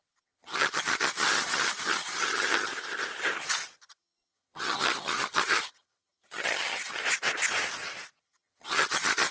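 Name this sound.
zombie growl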